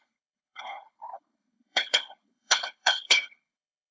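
Metal spatula clinking against a ceramic plate and frying pan as food is scraped from the pan onto the plate: a few soft scrapes, then five sharp clinks in quick succession in the second half.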